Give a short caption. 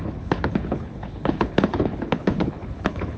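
Aerial fireworks shells bursting in quick succession.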